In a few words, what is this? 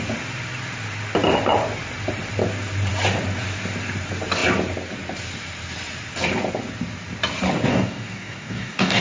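spatula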